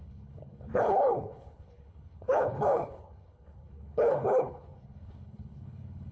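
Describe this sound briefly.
A dog barking at a lizard it is trying to catch: about a dozen short, sharp barks, some single and some in quick pairs.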